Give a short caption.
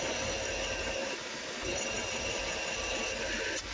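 Bench-grinder belt sander running steadily while a steel hatchet head is pressed against the abrasive belt, grinding the rusted surface down to bright metal; the rasping hiss of steel on the belt comes and goes with each pass. It opens with a short falling whine that cuts off.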